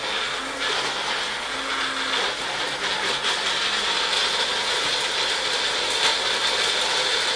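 Magic Bullet personal blender motor running at full speed, chopping garlic, spring onion, oil and vinegar into a jerk seasoning paste: a loud, steady high whine with fine clattering from the pieces.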